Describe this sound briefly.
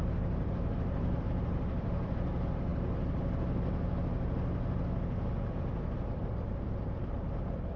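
Kenworth W900L semi truck running at a steady drone inside the cab, its diesel engine hum mixed with road noise.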